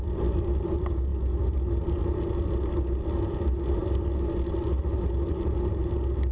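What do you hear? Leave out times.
Wind buffeting the microphone of a bicycle-mounted camera on a fast downhill run, with a steady hum from the tyres rolling on asphalt. Three sharp clicks stand out.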